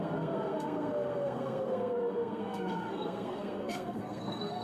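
Traction motors of a JR West 207 series commuter train, driven by VVVF inverters (a Mitsubishi transistor unit and a Toshiba GTO unit), whining in several tones that fall in pitch as the train slows on the approach to a station. The whine fades about halfway through, leaving wheel rumble, a few clicks from the steel gangway plates and a faint high squeal near the end.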